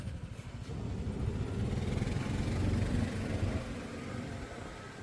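Golf cart driving along a road: its motor and road noise, swelling about two to three seconds in, then easing off.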